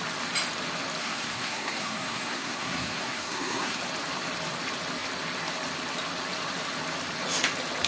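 Chili sauce simmering in a wok, a steady bubbling hiss. A short louder sound comes near the end.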